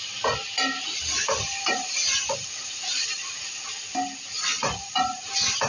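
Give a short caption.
Wooden spoon scraping and knocking against an aluminium pot at an irregular pace as chicken, onion, tomato and freshly added turmeric and red chilli powder are stirred and fried, with a light sizzle underneath.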